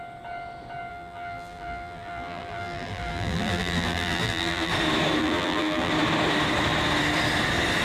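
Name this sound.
crossing bell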